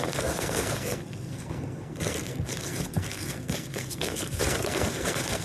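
Bubble wrap and foam packing peanuts rustling and crinkling as a hand digs through a cardboard shipping box, with many small crackles and clicks and a short lull about one and a half seconds in.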